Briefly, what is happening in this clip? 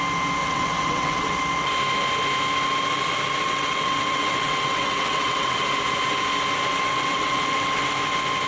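A parked fire engine running with a steady high-pitched whine over a low hum.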